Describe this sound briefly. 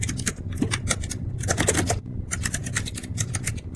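Fast, continuous typing.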